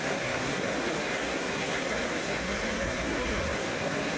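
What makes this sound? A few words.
rain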